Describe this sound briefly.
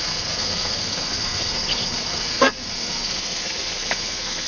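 VAZ-2109 engine running, heard close up from under the hood.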